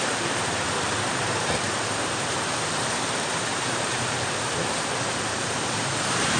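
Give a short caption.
Heavy tropical rain pouring steadily onto a street. A motorbike passes through the wet.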